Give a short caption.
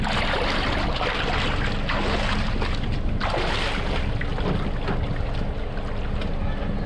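Water gurgling and splashing against the hulls of a Hobie Cat 16 catamaran under way, over a steady low wind rumble.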